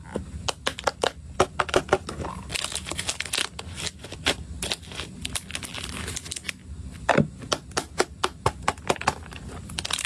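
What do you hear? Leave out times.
Small clear zip-top plastic bags crinkling, with many rapid clicks and taps as small dry hamster treats are put in with plastic chopsticks and a spoon.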